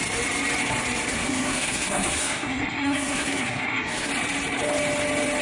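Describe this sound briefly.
Plastic pipe belling (socketing) machine running as the pipe is fed into the socketing heater.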